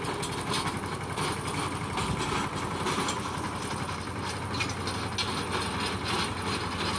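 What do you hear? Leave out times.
16 hp compact tractor engine running steadily under load while driving a 24-blade rotavator through dry soil, with a dense rapid clatter throughout.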